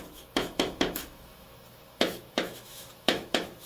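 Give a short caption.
Chalk writing on a chalkboard: quick clusters of short tapping and scraping strokes as hanja and Korean characters are written, with brief pauses between characters.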